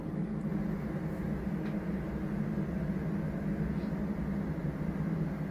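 Steady low machinery hum with a light hiss above it, unchanging throughout.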